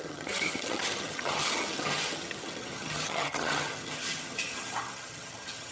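A few short knocks and clunks in a small room over a faint steady hum, the sharpest just at the start, about a second in, and around three and a half seconds in.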